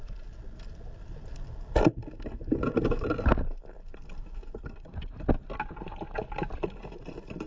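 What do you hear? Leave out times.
Underwater noise picked up by a camera beneath the sea: a steady muffled wash full of sharp clicks and crackles.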